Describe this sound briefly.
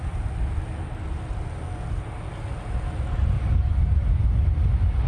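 Jet noise from a four-engine Airbus A380 (Rolls-Royce Trent 900s) landing and rolling out on the runway.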